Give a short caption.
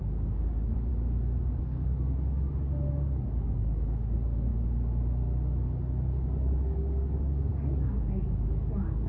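Interior of an Alexander Dennis Enviro500 Euro 5 double-decker bus running, heard from the lower deck.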